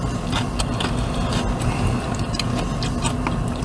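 A few faint, irregular clicks of a spoon and chopsticks against a plastic takeout bowl while eating, over the low steady hum of a car cabin.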